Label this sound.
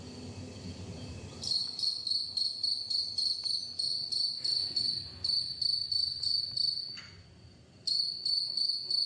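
cricket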